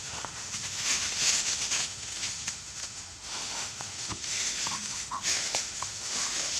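Dry fallen leaves rustling and crackling as macaques walk and forage over the leaf litter. The rustling comes in patches of a second or so, with scattered sharp clicks.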